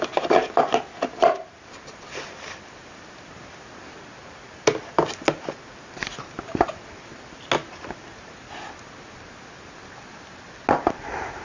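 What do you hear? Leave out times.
Handling noise from unboxing a tablet: irregular knocks, taps and rustling as white cardboard box parts, a coiled USB cable and the tablet are picked up and set down on a wooden table.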